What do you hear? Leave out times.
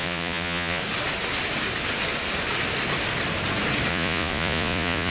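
Boeing 787 jetliner landing on a wet runway in rain: steady jet-engine noise blended with rain hiss.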